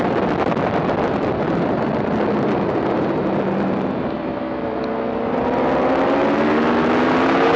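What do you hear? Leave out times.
Motorcycle at track speed: heavy wind rush on the microphone covers most of it.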